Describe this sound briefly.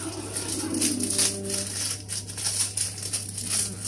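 Plastic wrapping around a pack of baking chocolate crinkling in irregular crackles as it is handled and opened.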